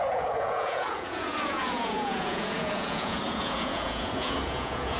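Blue Angels F/A-18 Hornet jet flying past low overhead: a loud jet roar whose pitch falls over the first few seconds as it passes.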